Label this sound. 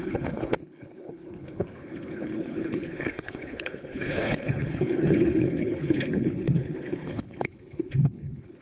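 water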